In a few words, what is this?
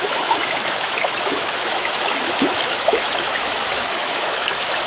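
river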